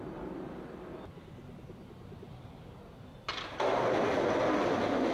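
Skateboard wheels rolling loudly over rough street asphalt, setting in suddenly about three and a half seconds in after a quieter, steady rumble.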